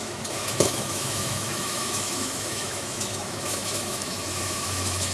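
Hot onion and curd masala sizzling in a pressure cooker as handfuls of wet, washed basmati rice are dropped into it: a steady hiss, with one short click about half a second in.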